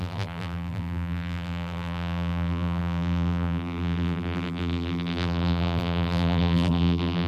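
Steady engine drone, growing slightly louder in the second half, with a brief low thump just after the start.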